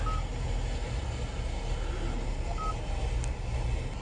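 Two short single-pitch beeps from a Kia Carens touchscreen head unit as it is pressed, one just after the start and one about three seconds in, over a steady low hum.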